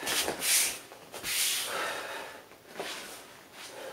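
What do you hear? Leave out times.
A man's forceful mouth sounds made with qigong martial-arts movements: sharp hisses and puffs of breath in an irregular run of short bursts, some carrying a brief voiced tone.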